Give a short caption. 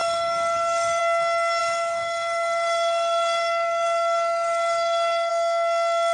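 Federal Signal Thunderbeam RSH-10 outdoor warning siren sounding a steady alert tone for a scheduled test: one unbroken pitch held without rising or falling, its loudness swelling and easing slightly.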